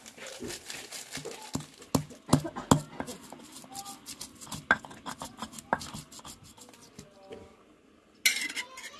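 Irregular clinks, knocks and scrapes of cooking utensils: a metal spatula in an aluminium wok and a stone pestle grinding on a stone mortar (cobek). The knocks come thickest about one and a half to three seconds in.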